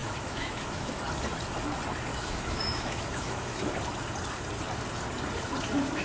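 Steady trickle of water from a stone fountain basin.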